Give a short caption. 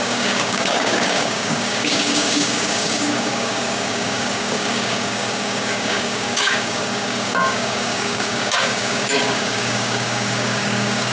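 Metal utensils knocking and scraping against a cast iron skillet at irregular intervals while frozen chopped spinach and butter are stirred, over a steady sizzle from the pan.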